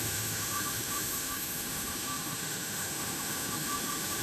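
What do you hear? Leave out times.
CNC oxy-fuel cutting torch burning through thick steel plate: a steady hiss of the gas jet.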